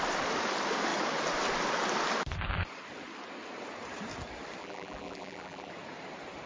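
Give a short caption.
Fast river rapids rushing loudly.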